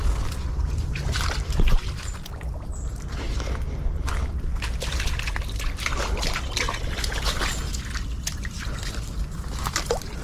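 Black Belgian Shepherd dog wading through a shallow stream, water sloshing and splashing irregularly around its legs over a trickle of running water. A sharper, louder splash or thump comes about one and a half seconds in.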